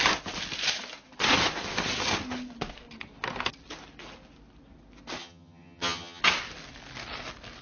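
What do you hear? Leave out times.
Paper wrapping crinkling and rustling in irregular bursts as pastries are handled.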